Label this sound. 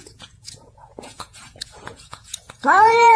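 cat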